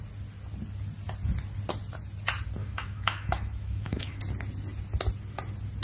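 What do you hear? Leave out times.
Great tit pecking at tape and a wall, a string of sharp, irregular taps.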